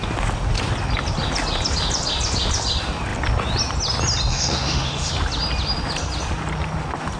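Songbirds singing: a busy run of many short, high, quick notes, some sliding down in pitch, over a steady low rumble, with a few faint clicks.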